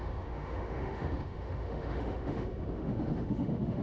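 Sotetsu 10000 series electric train running, heard from inside the carriage: a steady low rumble with the clack of wheels over rail joints.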